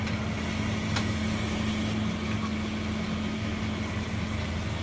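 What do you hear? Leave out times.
Steady low machine hum from a powered-up Mazak Integrex 200-II SY CNC mill-turn lathe.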